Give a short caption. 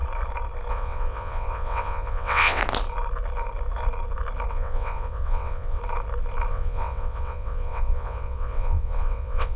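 Wooden balls rolling round a wooden funnel bowl, a steady rumble.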